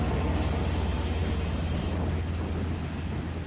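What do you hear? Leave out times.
A pair of Long Island Rail Road DM30AC diesel locomotives, with EMD 710 engines, hauling bilevel coaches through a station without stopping.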